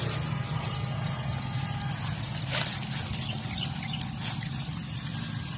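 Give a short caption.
Electric fish shocker's inverter giving a steady, low, rapidly pulsing buzz while its probe is in the water.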